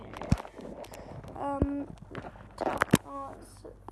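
A phone being handled close to its microphone: rubbing and rustling with three sharp knocks, about half a second, about two seconds and about three seconds in. A child makes two short vocal sounds, around the second knock and just after the third.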